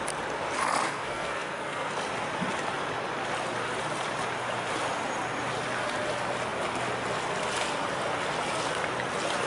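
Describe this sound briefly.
Small open motorboat's outboard motor running steadily as it comes across the water, a low hum under a steady outdoor noise.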